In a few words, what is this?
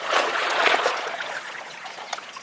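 waves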